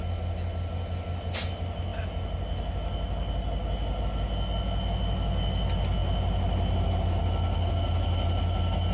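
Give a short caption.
GT42ACL diesel-electric locomotive with an EMD 710 two-stroke engine pulling a passenger train away under power.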